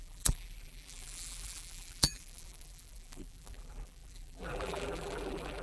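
Two sharp clicks, then a long breathy exhale starting about four and a half seconds in: someone using a vape and blowing out the vapour.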